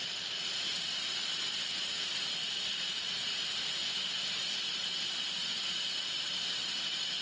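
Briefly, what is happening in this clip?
Okuma & Howa 2SP-25HG CNC twin-spindle vertical lathe running with its spindle turning: a loud, steady whir with a high whine over it.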